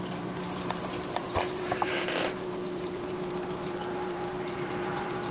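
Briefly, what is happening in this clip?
Aquarium filter running: water trickling over a steady low hum.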